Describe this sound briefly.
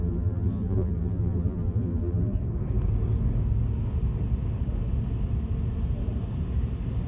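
Inside an E257 series limited express train running at speed: a steady low rumble of wheels on rail.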